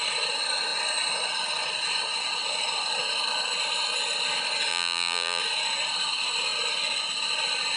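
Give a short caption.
A handheld gas brazing torch flame hissing steadily while it heats a refrigerator's copper tubing for brazing.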